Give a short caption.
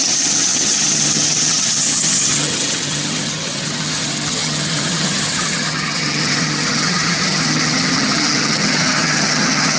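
Radio-controlled lawn mower's small motor running steadily, its sound swelling and dipping gently in loudness.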